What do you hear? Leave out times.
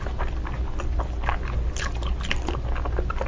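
Close-miked chewing of raw salmon sashimi: a steady run of small wet mouth clicks.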